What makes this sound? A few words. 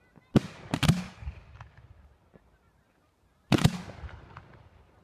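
fireworks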